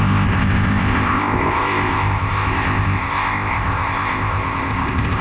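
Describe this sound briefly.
Racing powerboat's engine running under way, heard from on board with water and wind noise.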